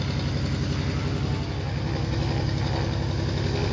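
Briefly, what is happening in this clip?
Single-engine floatplane's engine and propeller running steadily at high power as it moves across the water on its floats.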